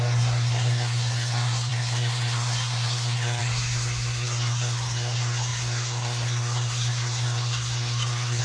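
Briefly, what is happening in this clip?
Knocks and splashes as hands work in a bait bucket of live shiners.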